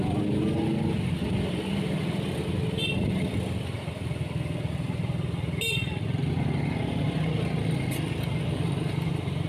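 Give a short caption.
Motorcycle engine running steadily while riding along a busy street, with other traffic and voices in the background.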